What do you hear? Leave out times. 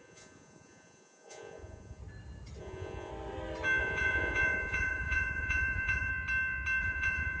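Grade-crossing warning bells ringing in a steady rhythm.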